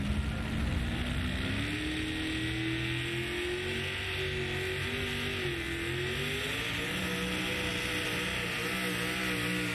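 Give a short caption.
Pro Mod four-wheel-drive pulling truck's Hemi V8 engine at full throttle under load.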